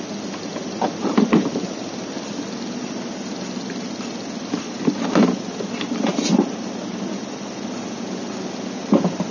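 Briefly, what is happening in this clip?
Hands handling cables and plugging connectors into a TV mainboard: scattered sharp clicks and knocks of plastic connectors and wires, over a steady background hiss.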